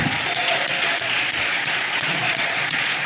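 A steady series of sharp clicks, about three a second, over the low murmur of a large hall.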